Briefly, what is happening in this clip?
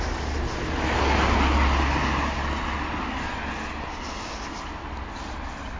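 A car passing by on the street.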